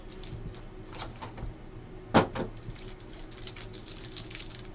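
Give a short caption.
Hands handling a trading-card hobby box and its packaging.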